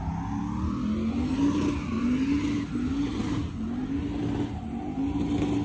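Pickup truck engine revved hard again and again during a burnout, its pitch climbing and dropping about six times in a row.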